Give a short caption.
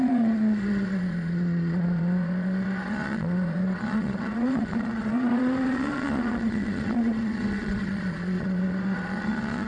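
Onboard sound of a Super Formula car's Honda 2.0-litre turbocharged four-cylinder engine on a flying lap. The note falls and climbs again several times as the car slows for corners and accelerates out of them.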